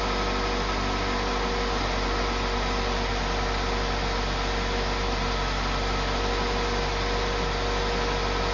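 2002 Toyota Corolla's four-cylinder engine idling steadily, heard from inside the car's cabin.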